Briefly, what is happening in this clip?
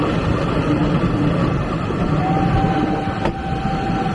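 Railway carriage of a steam-hauled retro train rolling steadily along the track, its wheels running on the rails.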